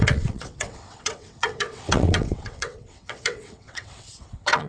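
A hand screwdriver, an original Ford Model A tool, turning a slotted screw: irregular small clicks and short scrapes as the blade works in the screw slot.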